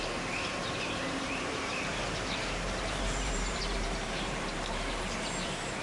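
Outdoor ambience: small birds chirping again and again over a steady low rumble.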